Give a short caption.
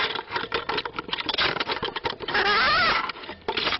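Hyacinth macaw chewing at the wooden camera box right against the microphone: close, loud, irregular crunching, scraping and clicking of beak on wood.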